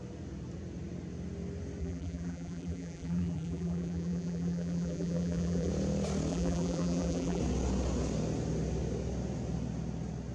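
A motor vehicle's engine running steadily close by, stepping up in pitch and level about three seconds in, loudest through the middle and easing slightly near the end.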